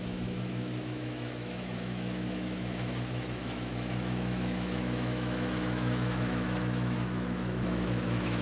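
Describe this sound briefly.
Ride-on lawn mower engine running at a steady speed while mowing.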